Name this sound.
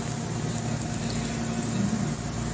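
machine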